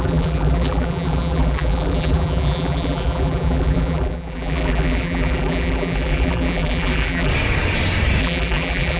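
Forest ambience recording: a steady high trill with a few faint clicks, then, after a brief dip in level about halfway, a run of short high chirps over a soft hiss.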